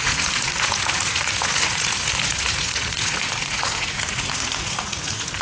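Cooked long-grain rice frying in hot oil in a wok: a steady sizzle with scattered small crackles and pops.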